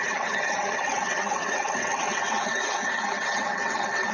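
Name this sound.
stand mixer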